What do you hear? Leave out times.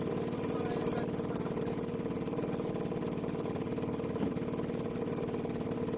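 A small engine aboard a fishing boat running steadily at one even speed, a constant hum that does not change.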